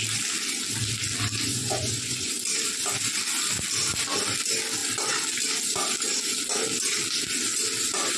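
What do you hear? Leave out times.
Ginger-garlic paste sizzling steadily in hot oil in a kadai, stirred with a metal spatula that scrapes and taps against the pan now and then.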